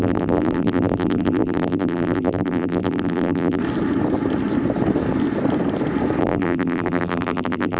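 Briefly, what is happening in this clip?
Steady wind buffeting on the microphone of a handlebar-mounted action camera on a moving bicycle.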